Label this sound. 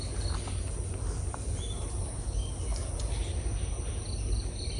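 insects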